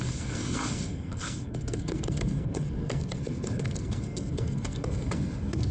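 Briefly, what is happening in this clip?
Hands kneading and squeezing wet sand in a basin: gritty scraping and squishing that swells and fades.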